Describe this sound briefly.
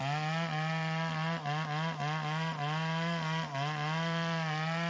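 Chainsaw felling a standing tree.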